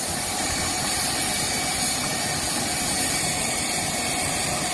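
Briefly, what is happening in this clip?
Steady jet engine whine and rumble of aircraft on an airport apron. Several steady tones sit over the rumble.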